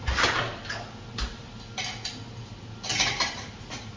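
Door lever handle and latch clicking as an apartment door is opened, then an adjustable steel door security bar is handled and set against the door with a low knock and a metal clatter.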